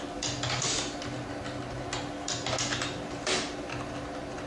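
Computer keyboard typing: keystrokes clicking in short, irregular runs, with one louder key strike about three and a half seconds in.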